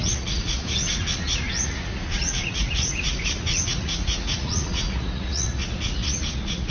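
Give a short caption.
Birds chirping.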